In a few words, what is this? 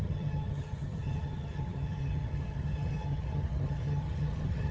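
diesel locomotive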